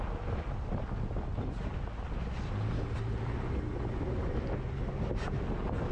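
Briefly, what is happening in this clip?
Off-road 4x4 driving a dirt track, with heavy wind noise buffeting the side-mounted microphone.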